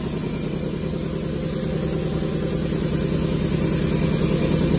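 Steady low mechanical hum of a Fanuc Robodrill CNC machining centre running with the spindle not cutting, with a fast fine pulse, growing a little louder toward the end.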